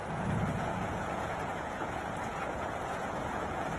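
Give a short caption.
Steady downpour of rain and hail.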